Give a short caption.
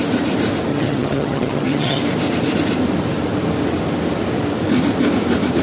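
Red coloured pencil shading on paper.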